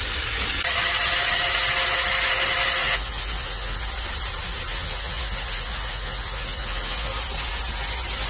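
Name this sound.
Lego motor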